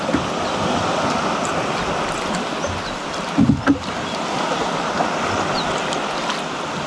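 Steady rush of sea water and small waves around a small boat, with a couple of brief knocks about three and a half seconds in and another just before the end.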